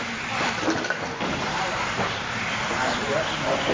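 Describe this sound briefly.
Indistinct voices over the whir of electric 2wd RC buggies with 17.5-turn brushless motors running on an indoor dirt track.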